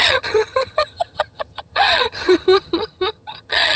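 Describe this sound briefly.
A woman laughing heartily, a victory laugh: quick runs of 'ha-ha' pulses broken by several loud, gasping in-breaths.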